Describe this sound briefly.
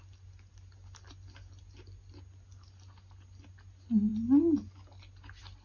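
Soft, wet chewing and mouth clicks of a person eating creamy ripe durian flesh.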